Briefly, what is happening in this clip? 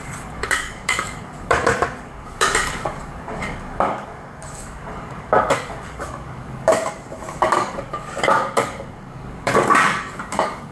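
A utensil scraping and knocking against the clear bowl of an electric food chopper as ground chana dal is emptied out into a tub: a run of irregular sharp clicks and short scrapes.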